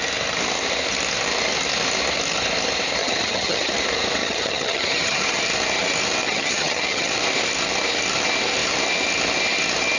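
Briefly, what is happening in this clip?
Electric hand mixer running steadily with a thin whine, its twin beaters whipping egg whites in a glass bowl toward soft peaks.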